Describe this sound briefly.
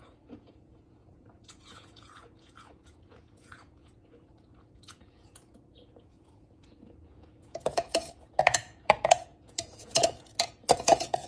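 Someone chewing powdery blended ice. The crunching is soft and faint for most of the time.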